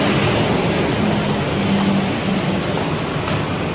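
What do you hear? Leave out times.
Steady road traffic noise from vehicles going by.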